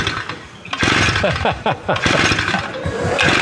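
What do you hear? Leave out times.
A pull-start engine being cranked by its cord several times, spluttering without catching, so it fails to start.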